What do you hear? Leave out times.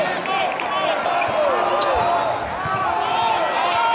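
Basketball game sounds on a hardwood court: sneakers squeaking in many short chirps and the ball bouncing, over a busy arena background.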